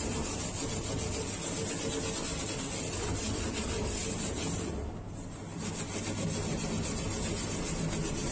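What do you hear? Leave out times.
Steel wool pad scrubbing a stainless steel gas stove top around a burner to scour off stuck-on grime. It is a continuous rasping scrub of quick strokes.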